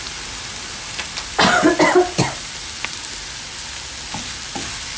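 Chopped onions and curry leaves sizzling in a Tefal granite-coated frying pan while a steel ladle stirs and scrapes them, with a few short scraping strokes. A brief louder burst of noise comes about two seconds in.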